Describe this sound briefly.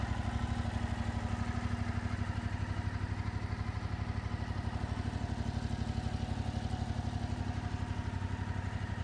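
Yamaha Tracer 700's 689 cc parallel-twin engine idling steadily in neutral.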